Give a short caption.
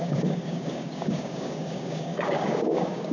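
Steady low rush of water and wind around a bass boat, with scattered knocks and scuffs on the deck as the angler shifts his footing and fights a fish on a jig.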